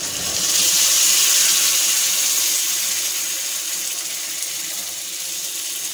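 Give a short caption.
Liquid poured from a ladle into hot roasted halwa mixture in a metal pan, hissing as it hits.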